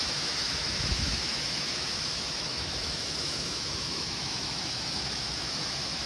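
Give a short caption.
Water of a small waterfall rushing and splashing down a rock face, a steady noise.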